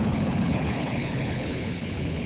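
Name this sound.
freight train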